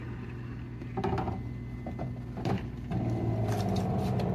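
A borosilicate glass carafe is slid onto an AquaTru Carafe reverse osmosis purifier, with a soft knock and then a sharp click as it seats. About three seconds in, the purifier's pump starts with a steady hum, beginning a filtration cycle.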